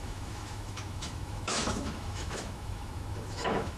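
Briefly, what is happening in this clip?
Hood of a Jeep Wrangler JK being released and lifted open.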